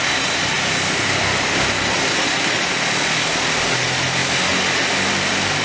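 Bombardier Dash 8 Q400's Pratt & Whitney PW150A turboprop engine starting up with its propeller turning: a steady rushing hiss with a thin high whine over it, and a low propeller hum coming in about three and a half seconds in.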